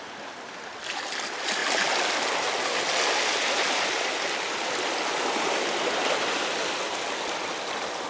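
Seawater washing and foaming over rocks at the shoreline: a steady rush of water that swells up a second or two in and keeps going.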